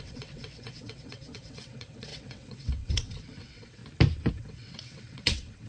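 A dry pad being rubbed over cured gel nails, heard as a run of small light clicks, with three sharper taps in the second half.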